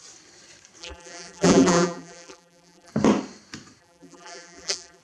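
Metal chassis of an opened bench voltmeter being handled and set down on a wooden workbench: a loud dull thump, a second thump a little over a second later, then a lighter sharp click.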